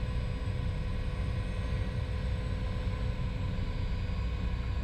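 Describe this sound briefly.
Sikorsky S-58T's twin PT6T Twin-Pac turboshaft engines running steadily on the ground, heard inside the cockpit. It is a loud low rumble under steady turbine whines.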